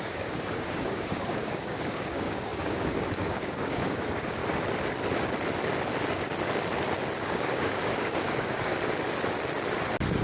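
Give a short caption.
Steady rush and splash of river water as a cruising boat's bow plows through it under way.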